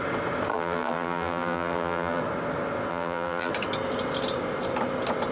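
Two sharp clicks close together about half a second in, then a scatter of lighter ticks near the end, as a hand works the grill and its retaining screw from under the front of a Polaris Slingshot. A steady hum runs underneath.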